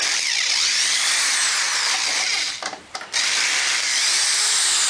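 Power screwdriver running in two spells with a short break about three seconds in, its whine rising and falling, as it backs out the two screws holding a washing machine's door lock switch.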